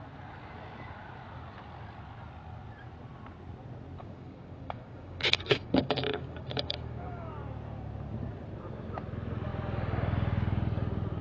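Motorcycle engine approaching, its low hum growing louder over the last few seconds. About five and a half seconds in there is a quick cluster of sharp knocks.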